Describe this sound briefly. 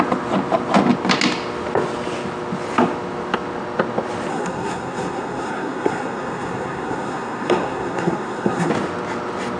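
Hand-held Phillips screwdriver backing screws out of a plastic trim panel under a car's dashboard: scattered, irregular small clicks and scrapes, with a faint steady hum underneath.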